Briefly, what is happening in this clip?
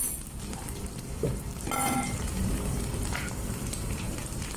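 Minced meat with tomato paste sizzling in a non-stick frying pan while it is stirred with a wooden spatula, a steady frying hiss with a few short louder scrapes and knocks of the spatula against the pan.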